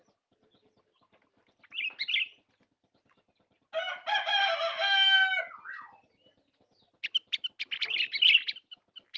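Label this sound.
rooster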